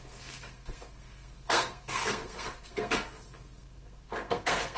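A few short, sharp scraping swishes of blue card stock being handled and cut to a 4 by 6 piece, the loudest about two seconds in and again near the end.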